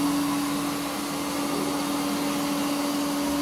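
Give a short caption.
Ecovacs Deebot OZMO T8+ robot vacuum running: a steady low motor hum over the rush of suction. Its loudness swells and dips as it works over the carpet.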